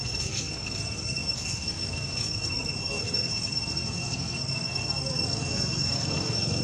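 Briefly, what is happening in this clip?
Steady high-pitched insect drone, one unbroken whine over a low background rumble.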